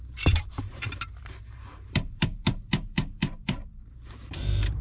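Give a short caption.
Clicks, knocks and scrapes of hands and tools working in a car's power seat frame, with a short hiss of aerosol slide lubricant being sprayed on the seat motor drive screws.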